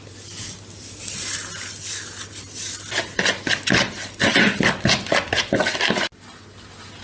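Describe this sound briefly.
Kitchen handling sounds: a spoon clicking and scraping against a plastic mixing bowl in quick strokes as a sauce is stirred, stopping suddenly. Later come a few quieter knocks and one brief louder rub.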